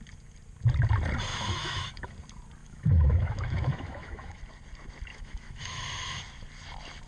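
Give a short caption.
A diver breathing underwater through a regulator: a short hissing inhalation.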